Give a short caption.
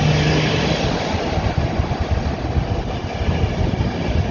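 Intercity passenger train hauled by an EP09 electric locomotive passing, with wheel rumble and repeated knocks from the wheels. The sound slowly fades as the train moves away.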